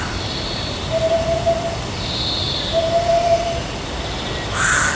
Soundscapes > Urban
An "Ambient Field Recording" very early in the morning. France in Alsace in Saint-Hippolyte. The recording was made on the balcony of the hotel room. Natural sounds and the life of the place can be heard. Occasionally, cars, motorcycles, or trucks can be heard delivering something or passing by. Overall, however, it is a quiet recording. At times, a light wind can be heard. Rode Wireless Go II Stereo Recording, two Omni Wireless Go set 50cm apart on the balcony.
ambience, morning, field-recording, general-noise, nature, ambiance, hum, city, town, alsace, soundscape, atmosphere, birds, urban, car, bird, balcony, rural, france, hotel, background-sound, ambient